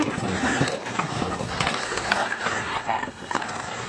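Ice hockey play on an outdoor rink: skate blades scraping the ice, with irregular sharp clacks of sticks on the ice and puck.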